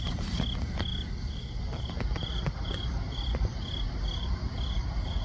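A cricket chirping outdoors at night: short, high chirps repeating steadily about twice a second.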